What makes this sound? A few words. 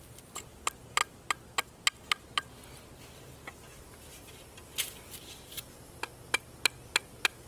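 knife chopping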